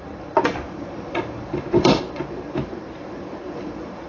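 A handful of light, scattered clicks and knocks, the loudest about two seconds in, from a screwdriver and clipped wires being handled at a car amplifier's terminal block.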